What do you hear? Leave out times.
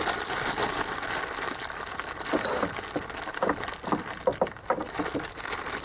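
Rustling and crinkling handling noise with a few light clicks scattered through it.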